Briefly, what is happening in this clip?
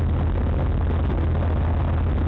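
TeamEurostar microlight's engine and propeller running steadily at cruise power in flight, heard from inside the cockpit as a loud, even drone mixed with rushing air.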